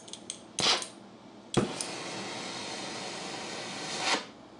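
Oxyacetylene torch being lit: a few sharp clicks and a loud burst, then it catches with a pop just under two seconds in and burns with a steady rushing hiss. The hiss swells and cuts off suddenly near the end as the flame goes out.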